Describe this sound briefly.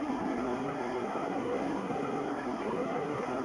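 Shinkansen trains running through the station. First an E2 series coupled to an E3 series R-set gives a steady rumble with a whine that slowly falls in pitch.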